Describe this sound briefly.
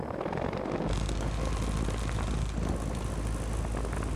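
A 1993 Janitrol 3.5-ton heat pump starting up in cool mode.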